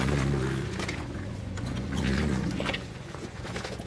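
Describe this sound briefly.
Jeep Wrangler engine working in low gear up a rocky climb, its note rising and falling in surges with the throttle, while tyres crunch and scrape over loose rock.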